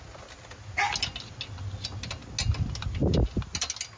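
Light clicks and knocks of hands handling intake parts around a throttle body in an engine bay, with a louder dull thump about three and a half seconds in.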